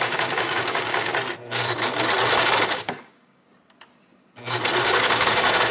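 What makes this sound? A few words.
sewing machine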